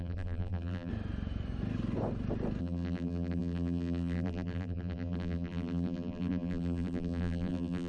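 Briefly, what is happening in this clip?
Jawa motorcycle's 293 cc single-cylinder engine and exhaust running under way in traffic, its bassy note rising and falling in pitch as the bike accelerates through the gears and eases off.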